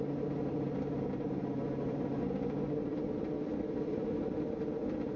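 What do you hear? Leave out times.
TC 850 race car's engine heard from inside the cockpit, running steadily at a constant pitch.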